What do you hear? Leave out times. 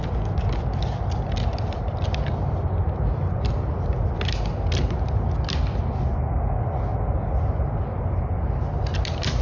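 Two deer bucks' antlers clicking and clacking against each other as they spar, in irregular clusters.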